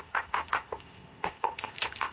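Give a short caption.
Metal spoon stirring a runny shrimp paste dip in a granite mortar, clinking and scraping against the stone in quick, irregular knocks.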